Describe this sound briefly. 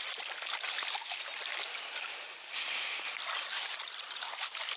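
A hooked rainbow trout thrashing and splashing at the water's surface as it is landed, with scattered sharp clicks and knocks.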